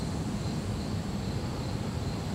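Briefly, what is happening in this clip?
Steady outdoor insect chorus.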